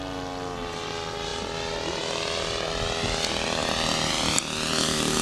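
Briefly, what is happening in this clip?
ESM T-28 Trojan radio-controlled scale model plane's engine and propeller droning in flight, growing louder as it approaches.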